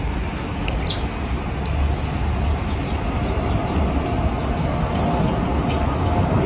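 A small bird chirping repeatedly in short, high, downward-sliding notes over the low, steady rumble of an Airbus A320 jet airliner flying high overhead. The rumble grows louder toward the end.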